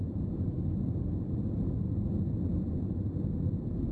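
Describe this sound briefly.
Inside the cabin of an Airbus A320 on its takeoff roll and lift-off.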